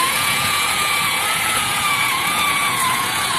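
A small motor running with a high whine that wavers slowly up and down in pitch, over a rough, steady hum.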